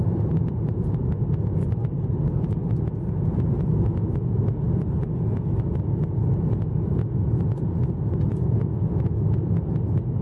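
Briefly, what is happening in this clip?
Steady low rumble of airflow and engine noise inside the cabin of a Boeing 737-900ER, heard from a window seat behind the wing, with the aircraft cruising on its descent toward landing.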